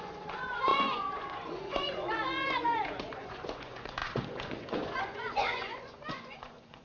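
Children's voices shouting and calling out at play, high-pitched and without clear words, fading away near the end.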